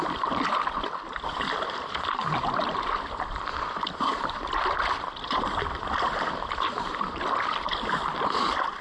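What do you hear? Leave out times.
Kayak paddle strokes in river water.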